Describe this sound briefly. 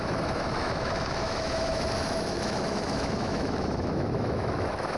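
Helicopter in flight, heard from inside the cabin with the door open: a loud, steady rush of rotor and engine noise with a thin high whine over it.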